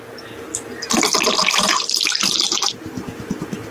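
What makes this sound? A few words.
pouring and whisking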